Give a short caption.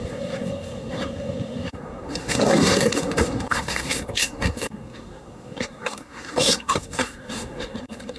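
Cosmetics packaging being handled and unwrapped: plastic wrap and cardboard rustling and tearing, with scattered small clicks and taps.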